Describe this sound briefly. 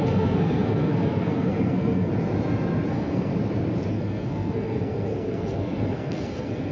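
Metro train pulling out of the station.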